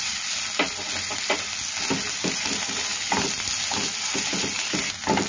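Chopped garlic, ginger and onion sizzling in oil in a nonstick pan, with a spatula scraping and tapping against the pan at irregular intervals as they are stirred.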